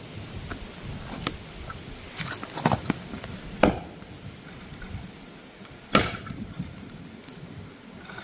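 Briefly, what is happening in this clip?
Axe splitting hard seasoned firewood on a stump.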